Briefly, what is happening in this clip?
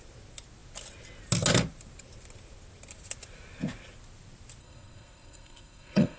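Hands handling paper and craft items on a journal page.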